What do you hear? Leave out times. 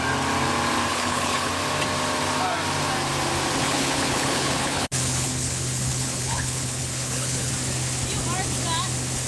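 Motorboat engine pulling a wakeboarder.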